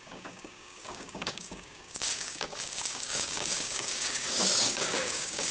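Rustling and scattered clicks of something small being handled, growing busier about two seconds in.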